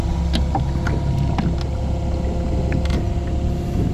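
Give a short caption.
Sevylor electric trolling motor running on a kayak.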